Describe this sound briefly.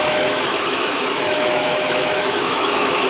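Dyson DC41 Animal Complete upright vacuum cleaner running steadily: a rush of air with a thin, steady high whine, and a lower tone that comes and goes.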